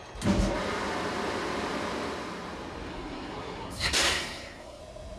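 A JR West 223 series electric train standing at the platform after stopping, its air equipment venting: a sudden hiss of compressed air about half a second in that fades over a few seconds, then a second, shorter and louder burst of air near the end.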